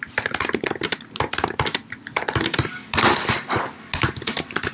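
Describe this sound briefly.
Typing on a computer keyboard.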